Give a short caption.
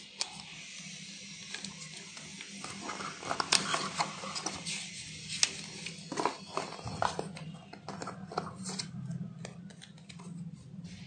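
Cardboard smartwatch packaging being handled and opened: irregular rustles and scrapes of card on card, with small knocks scattered throughout.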